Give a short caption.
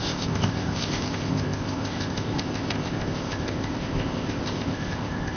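Two guinea pigs munching fresh salad greens: quick, irregular crisp crunching and leaf rustling, over a low steady hum.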